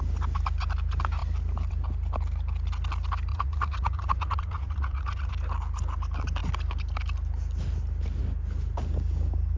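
Rapid crunching and crackling in deep fresh snow close to the microphone, from a dog and a person moving about in it, over a steady low rumble. The crunching thins out about seven seconds in.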